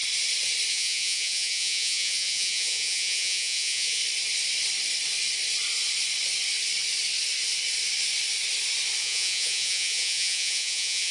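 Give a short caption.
A steady, even high-pitched hiss with no breaks.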